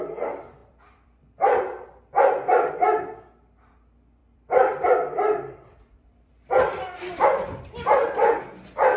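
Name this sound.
dog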